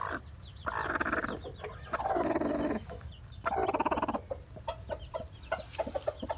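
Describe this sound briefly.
Broody hen on her nest of eggs clucking.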